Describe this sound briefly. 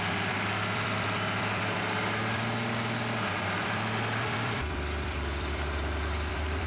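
Diesel engine of heavy earthmoving machinery running steadily, its pitch dipping and picking up again several times.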